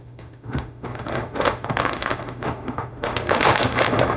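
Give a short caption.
Clear plastic candy wrapper crinkling and tearing as it is pulled open by hand.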